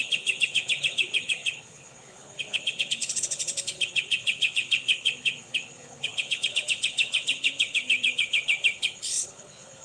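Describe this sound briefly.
Cucak jenggot (grey-cheeked bulbul) giving its 'besetan' call.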